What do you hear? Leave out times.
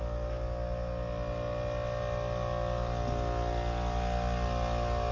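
Air compressor running steadily and loud.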